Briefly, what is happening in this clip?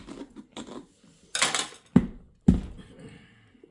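Plastic pumpkin scoop scraping and knocking inside a pumpkin as the pulp and seeds are scooped out.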